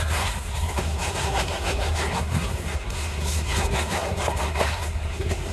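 Hands rubbing dish-soap lather into a wet white New Balance 247 sneaker, a continuous soft scratchy rubbing in small uneven strokes, over a steady low hum.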